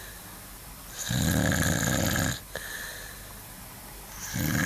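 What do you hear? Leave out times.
A sleeping man snoring.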